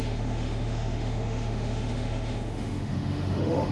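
Fendt 714 tractor's six-cylinder diesel engine running steadily under load, heard from inside the cab while it pulls a field roller. About three seconds in, its note shifts and grows a little louder.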